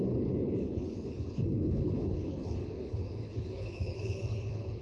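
Low rumble in a large hall, with a sudden thump about one and a half seconds in that dies away over a second or so, and the faint whine of a small electric RC car motor rising and falling near the end.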